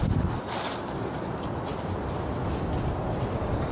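Footsteps: a couple of low thuds and a brief scuff in the first second, then steady outdoor background noise.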